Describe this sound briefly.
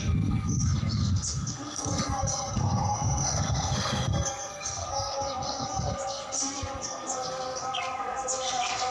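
Small birds chirping in quick, repeated short calls.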